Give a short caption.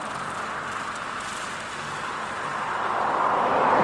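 Renault Ceres tractor's diesel engine running while it pulls a topper through rushes. The sound swells louder and fades several times as the tractor works across the field.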